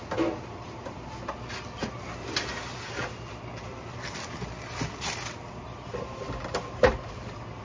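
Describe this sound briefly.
Scattered knocks and light clatter of items being handled.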